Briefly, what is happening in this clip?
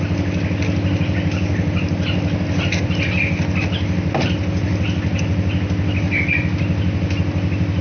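Steady low motor hum.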